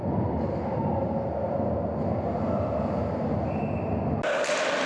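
Ice hockey arena crowd noise, heard as a muffled, steady rumble through the goal camera's microphone. About four seconds in it switches abruptly to clearer crowd chanting and cheering.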